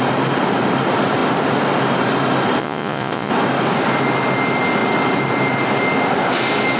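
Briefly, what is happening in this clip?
LA Metro light-rail train running in an underground subway section, a steady rumble of wheels on rail with a low hum.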